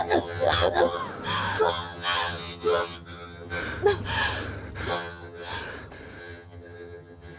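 A woman gasping and whimpering in short, shaky breaths as she shivers with a chill. The breaths come quickly at first, then grow fainter and farther apart until they die away about six and a half seconds in.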